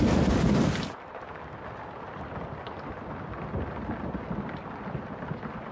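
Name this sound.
thunderstorm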